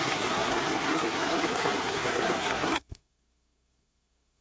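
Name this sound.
creek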